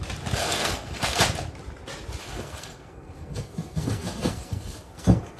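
Packaging rustling as a cardboard box is opened and rummaged through, with scattered knocks and one sharp thump about five seconds in.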